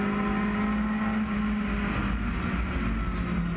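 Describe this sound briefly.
UCAR race car's four-cylinder engine at racing speed, heard from on board.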